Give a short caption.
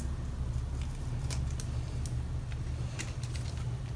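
Scissors snipping open plastic-wrapped photocard packaging.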